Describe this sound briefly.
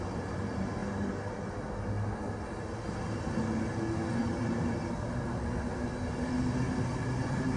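East Coast express passenger train's coaches rolling slowly past the platform, a steady rumble of wheels on rail with a low hum.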